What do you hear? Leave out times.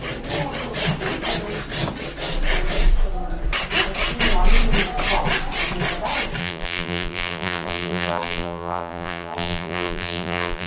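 Farrier's hoof rasp filing a horse's hoof in steady, repeated rasping strokes.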